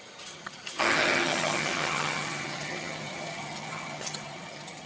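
Passing motor vehicle: a steady rushing noise that comes in suddenly about a second in and slowly fades.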